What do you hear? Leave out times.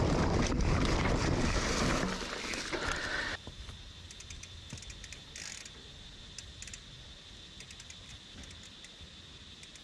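Mountain bike ridden fast down a rocky trail, heard from a handlebar-mounted camera: wind buffeting the microphone and the bike rattling over rock.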